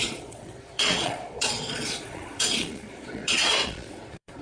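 Metal spatula stirring peanuts through hot salt in an iron kadhai: about five separate scraping strokes against the pan, each short, with quieter gaps between.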